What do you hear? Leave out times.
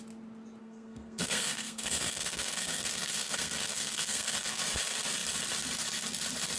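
Wire-feed (MIG) welding arc. A few short crackling bursts come as the arc is struck and stopped.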